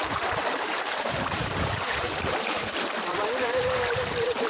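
Floodwater rushing steadily as a dense hiss. A wavering tone comes in about three and a half seconds in.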